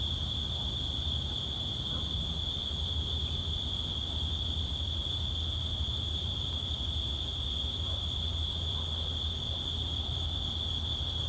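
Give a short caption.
Chorus of night insects trilling steadily at one high pitch, with a low steady hum underneath.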